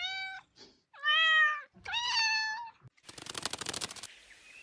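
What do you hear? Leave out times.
A string of different animal calls, one short clip after another.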